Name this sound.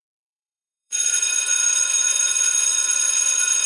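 kitten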